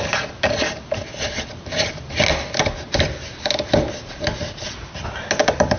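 Plastic faucet handle parts being handled and fitted onto the valve by hand: irregular light clicks and knocks with some rubbing, the loudest knock about two seconds in.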